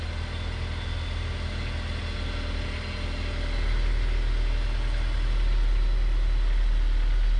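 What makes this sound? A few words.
car engine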